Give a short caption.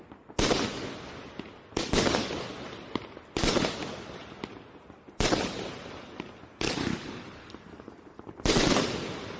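A fireworks battery fires aerial shells in sequence, each one a sharp bang with a short crackling, fading tail.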